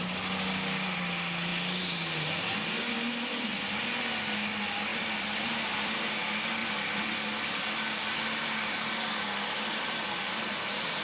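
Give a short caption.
International Harvester pulling tractor's engine at full power as it pulls down the track.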